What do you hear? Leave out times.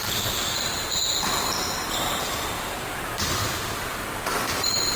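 Basketball bouncing on an indoor court floor, several irregularly spaced knocks in a large gym, with players' voices in between.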